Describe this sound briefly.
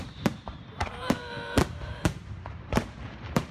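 Fireworks display.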